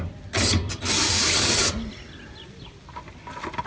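Cordless drill driving the screw of an RV scissor-jack stabilizer. It runs in a short burst about half a second in, then steadily for about a second, starting and stopping sharply, as the jack is run down tight.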